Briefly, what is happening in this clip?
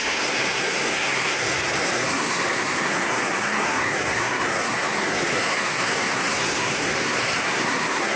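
Small waterfall pouring over rocks into a river pool: a loud, steady rush of falling and splashing water.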